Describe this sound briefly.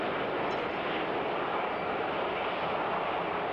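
Jet airliner engines running in flight.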